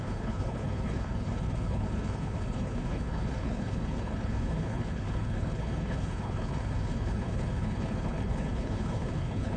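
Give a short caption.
Helicopter cabin noise in flight.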